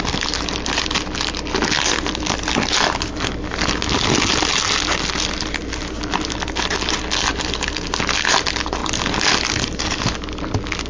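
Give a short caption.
Plastic-foil trading-card pack wrappers crinkling as packs are torn open by hand, in irregular crackling bursts.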